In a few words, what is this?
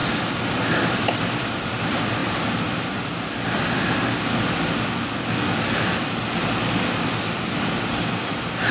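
insects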